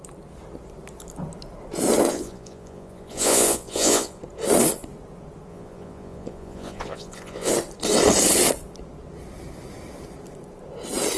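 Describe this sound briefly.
Close-miked eating of knife-cut noodles (kalguksu) in broth.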